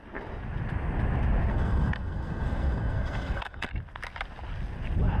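Mountain bike running fast down a wet, muddy trail: tyres hissing and spattering over mud and gravel, with wind buffeting the microphone. A few sharp clacks from the bike jolting over bumps come about two seconds in and again around three and a half seconds in.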